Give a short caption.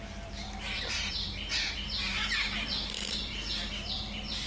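A flock of babblers squawking and chattering.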